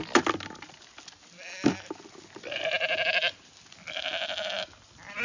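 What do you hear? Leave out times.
Zwartbles sheep bleating over and over, one call after another.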